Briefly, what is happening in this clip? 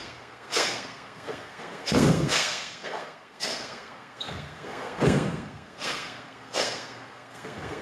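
Karate kata performed barefoot on a wooden dojo floor: a steady run of sharp snaps from the cotton gi and strikes, with several heavier foot stamps thudding into the boards, echoing in the hall.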